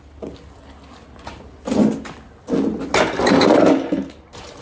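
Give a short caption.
A wing mower being wheeled by hand across a concrete floor, its wheels and metal frame rattling and clattering.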